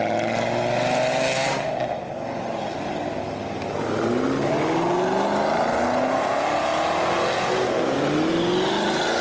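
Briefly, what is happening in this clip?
Dodge Viper V10 engines accelerating away, revving up through the gears in a series of rising sweeps.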